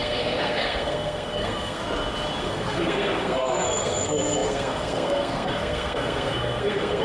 neoscenes: World Square SE entrance